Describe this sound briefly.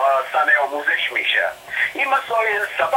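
A man talking continuously in an interview; the voice sounds thin, with no bass or top, like a telephone or call line.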